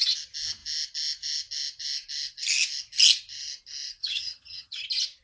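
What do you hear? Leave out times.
Caged budgerigars and cockatiels chirping and squawking in bursts, with two long stretches of fast, rapid chatter.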